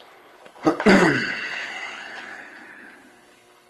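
A sharp metallic clank about a second in, just after a small click, as a metal object strikes metal; its ringing fades out over about two seconds.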